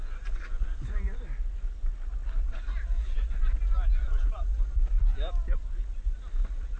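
Heavy low rumble of wind and handling noise on a body-worn GoPro action camera's microphone while climbing, with people's voices calling out around it and a few sharp knocks.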